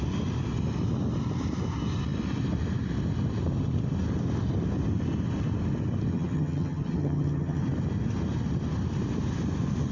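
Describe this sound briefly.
Sany SY140 excavator's diesel engine droning steadily while it digs and loads, with a faint whine that rises and falls as the hydraulics work, under a heavy low rumble.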